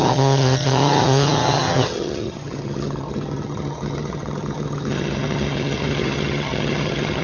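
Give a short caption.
Chainsaw cutting into a small tree trunk.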